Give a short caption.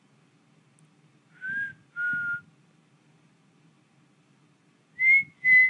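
A person whistling short notes to call a cat.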